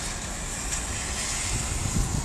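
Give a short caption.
Heavy rain pouring steadily, a dense even hiss.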